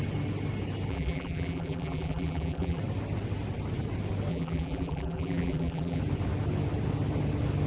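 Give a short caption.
MTR Kwun Tong Line train running into an underground platform and slowing to a stop, heard through platform screen doors that are stuck open: a steady rumble and hum.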